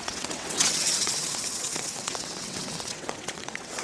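Light rain pattering on a river surface, many small drop clicks over a faint hiss. About a second in, a stronger high hiss rises suddenly and fades away over the next second or so.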